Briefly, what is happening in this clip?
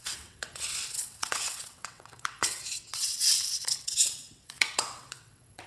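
Crackling and clicking as oil pastels are pulled from a plastic tray and cut into pieces with scissors.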